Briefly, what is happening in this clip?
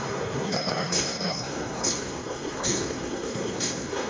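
Helmeted guineafowl calling.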